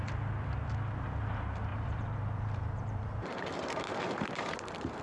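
A steady low hum with a few faint clicks. About three and a half seconds in it cuts to a bonfire burning, with many sharp crackles and pops.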